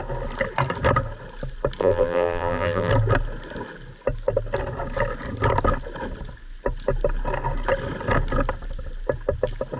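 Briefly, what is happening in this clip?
Underwater sound picked up by a submerged camera.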